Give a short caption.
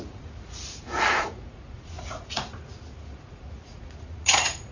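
Irregular clicks and a few brief rustles from hands working deco mesh and craft supplies on the worktable, over a low steady hum.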